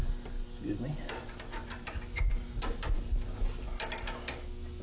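Metal clunks and clicks of a cylinder head being shifted and set onto the steel fixture rails of a valve seat and guide machine. A few heavier knocks come in the middle and a quick run of clicks near the end, over a steady low hum.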